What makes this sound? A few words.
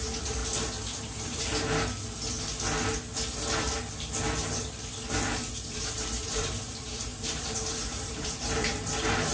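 water tap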